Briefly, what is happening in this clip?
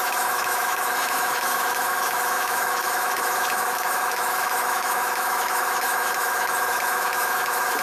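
Stuart S50 model steam engine running on compressed air at low pressure, ticking over steadily with a rapid, even beat of exhaust puffs. No air hisses from its joints: the leaks have been cured.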